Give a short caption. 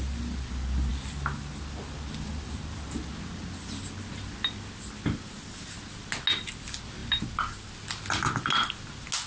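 Plastic lamp socket and wiring being handled as the socket is fitted onto the cable.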